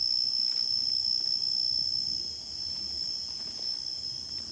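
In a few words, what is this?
insects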